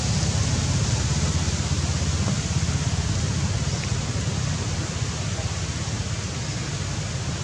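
Steady rushing noise with a flickering low rumble, typical of wind buffeting the microphone outdoors.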